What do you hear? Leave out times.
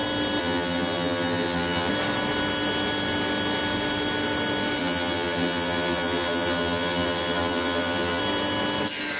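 Planer-thicknesser motor running steadily: a constant hum with several steady tones.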